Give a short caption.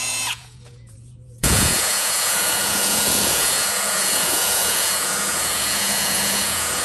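Milwaukee M18 cordless compact router running and cutting along the edge of a wooden board, a steady high whine.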